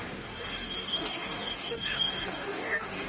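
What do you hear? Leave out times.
Crowd babble: many people's voices talking and calling over one another, none distinct, over a low steady rumble.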